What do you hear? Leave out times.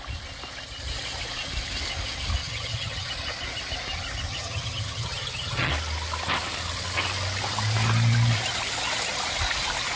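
Garden koi pond waterfall: water trickling and splashing down stacked-stone cascades into the pond in a steady rush.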